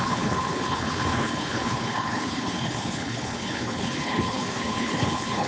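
Steady background hum and hiss with a faint constant high whine, heard from behind window glass.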